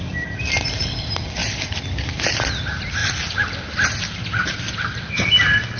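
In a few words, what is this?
birds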